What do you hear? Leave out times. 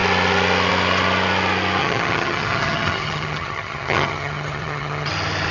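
New Holland G210 tractor's diesel engine running steadily under load while pulling a 6 m Maschio Gaspardo rotary power harrow through the soil.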